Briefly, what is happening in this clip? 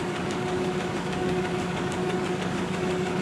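Newspaper web printing press running: a steady machine noise with a constant hum.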